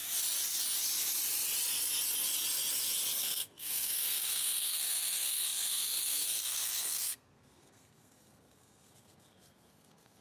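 Aerosol spray can hissing in two long sprays, with a short break just under three and a half seconds in, as solvent is hosed down a hydraulic cylinder's chrome rod. Faint rubbing of a rag wiping the rod follows.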